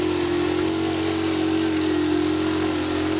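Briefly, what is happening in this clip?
ATV engine held at high, steady revs as the four-wheeler churns through deep mud.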